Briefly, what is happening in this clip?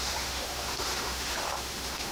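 Small waves lapping and washing over shoreline rocks.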